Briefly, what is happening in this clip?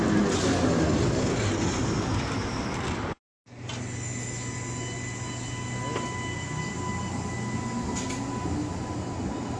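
A vintage 900-series New Orleans streetcar runs in on its rails and passes close by, its running sound gliding up and down in pitch as it goes past.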